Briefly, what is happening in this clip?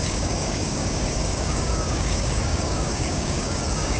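Outdoor garden ambience: wind on the microphone and a low steady city rumble, under a steady high hiss, with a few faint short chirps now and then.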